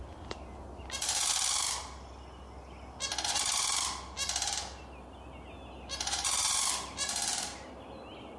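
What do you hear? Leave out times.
Sandhill cranes calling.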